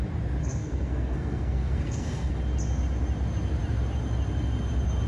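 Steady low rumble of city ambience heard from a rooftop, with three short high chirps at about a half, one and a half and two and a half seconds in.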